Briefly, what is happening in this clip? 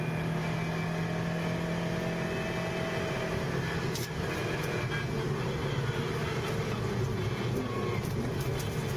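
Lotus Europa GT 1600's engine heard from inside the cabin, driven flat out in a hill-climb race.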